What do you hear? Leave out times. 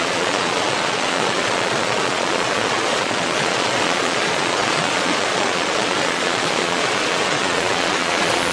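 Rocky river rushing over boulders and small cascades: a steady, even rush of water.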